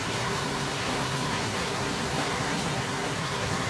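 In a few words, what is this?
tile press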